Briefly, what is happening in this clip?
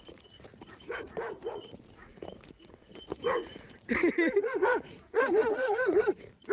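Dogs barking at each other in a stand-off between a leashed dog and loose village dogs.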